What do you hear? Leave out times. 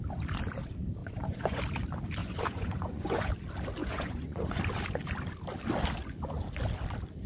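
Shallow lagoon water sloshing and splashing in irregular bursts around wading legs and a cast net being handled, over a steady low rumble of wind on the microphone.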